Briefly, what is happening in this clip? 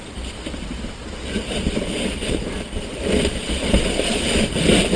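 Gear being handled and loaded into a car's boot, heard from inside the cabin: irregular muffled knocks and rustling.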